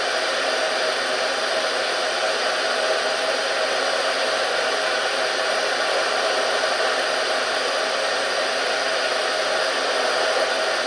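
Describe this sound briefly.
Steady rushing noise with a few faint steady tones from a harbor webcam's live audio, played through computer speakers.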